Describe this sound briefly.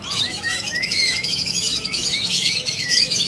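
Many caged birds chirping and chattering at once, a dense, unbroken mass of high calls with short up-and-down whistles through it; budgerigars, whose warbling chatter is part of it, are among the birds.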